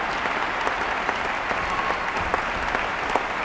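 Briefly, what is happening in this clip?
Concert-hall applause from audience and orchestra, a steady clapping.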